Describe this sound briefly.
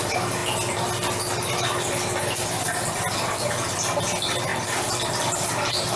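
Steady rushing noise like running water, with fine crackles and a faint low hum.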